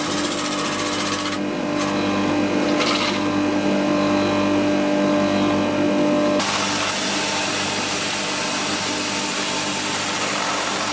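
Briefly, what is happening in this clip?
Wood lathe running with a steady hum while a bowl gouge cuts the inside of a spinning Leylandii bowl, a rough scraping of shavings coming off the wood.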